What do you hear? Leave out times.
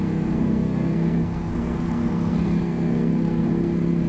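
Small outboard motor driving a rubber dinghy, running steadily at an even pitch.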